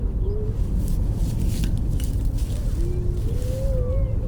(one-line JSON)
{"title": "Unnamed Road, Louth, UK - grey seals soundscape ...", "date": "2019-12-03 10:43:00", "description": "grey seals soundscape ... parabolic ... a large pup having a snort and a sneeze ... bird call ... redshank ... skylark ... all sorts of background noise ...", "latitude": "53.48", "longitude": "0.15", "altitude": "1", "timezone": "Europe/London"}